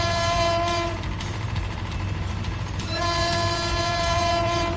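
Train horn sounding two long blasts over a steady low rumble. The first blast ends about a second in; the second starts about three seconds in and lasts about two seconds.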